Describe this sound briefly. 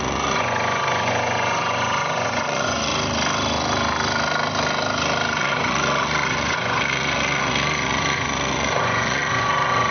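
Scroll saw running steadily, its blade stroking rapidly up and down as it cuts tight curves through a wooden board.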